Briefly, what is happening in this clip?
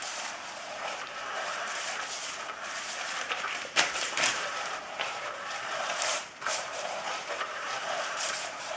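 Battery-powered 'Undercover Mouse' cat toy running: its motor whirs steadily as it sweeps a wand around under the nylon cover, with rustling and small scratching clicks from the fabric.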